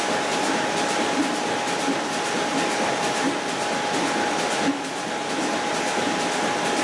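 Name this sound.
mercury arc rectifier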